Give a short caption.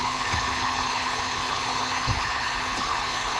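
Handheld electric heat gun blowing steadily while heating shrink tubing over wire splices.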